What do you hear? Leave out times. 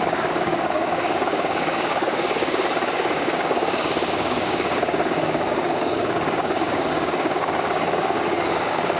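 Helicopters running: steady, loud rotor and turbine noise.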